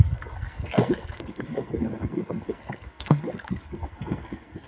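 Water splashing and lapping against a paddled boat as it moves along a river, with a few louder splashes from paddle strokes.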